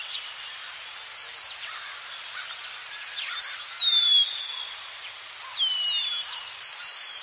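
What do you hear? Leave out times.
Ambient forest soundtrack.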